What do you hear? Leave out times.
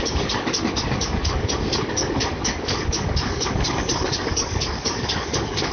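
Steam locomotive running along the line, heard from its own footplate: a quick, even beat of exhaust chuffs with wheel and rail noise underneath.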